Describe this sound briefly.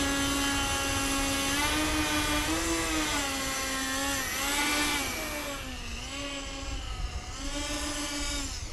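Electric ducted-fan jet engines of RC model airliners whining, the pitch rising and falling over and over as the throttle is worked.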